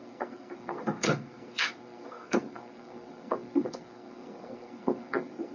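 Small magnetic balls clicking and snapping together as strips of them are laid onto a stacked block of magnet balls. The clicks are irregular and sharp, the two loudest about one and one and a half seconds in.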